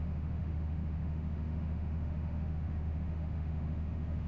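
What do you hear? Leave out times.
Steady low drone of a tractor engine heard from inside the cab.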